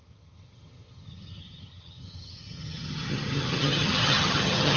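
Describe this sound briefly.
Jet airliner's engines on a takeoff run.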